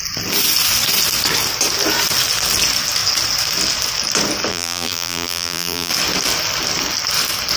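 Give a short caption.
Spinach pakoras deep-frying in hot mustard oil in a kadhai: a steady sizzle, with light scrapes and taps as a slotted spoon turns them in the oil.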